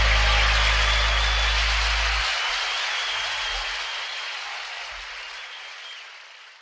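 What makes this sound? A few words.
double bass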